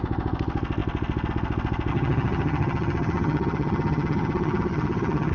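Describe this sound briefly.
Motor Sich walk-behind tractor's engine running steadily as the machine drives along.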